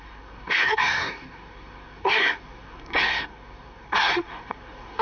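A woman gasping and crying out breathlessly in astonishment, five short breathy gasps about a second apart.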